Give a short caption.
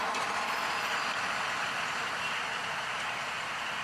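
A motor vehicle passing by.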